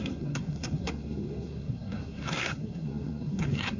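Mason's trowel scraping and tapping on a concrete block while packing mortar into its core around an anchor bolt: a few short clicks and one longer scrape about two and a half seconds in, over a steady low hum.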